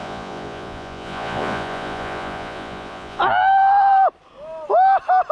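Small waves washing on the beach, with wind on the microphone. About three seconds in, a man lets out a long, loud, high-pitched yell, and then four or five quick short shouts.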